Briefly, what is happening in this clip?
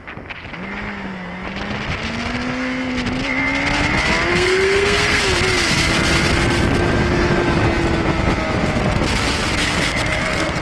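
Motorcycle engine picking up speed.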